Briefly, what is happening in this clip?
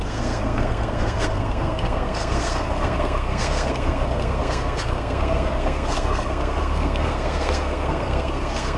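KTM 390 Adventure's single-cylinder engine running steadily as the motorcycle climbs a rocky off-road trail, with scattered clicks and knocks from the bike going over loose rocks.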